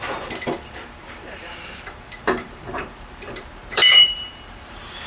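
Scattered light metallic clicks and knocks of tools and parts being handled in a car's engine bay, with one loud ringing metal clink about three and a half seconds in.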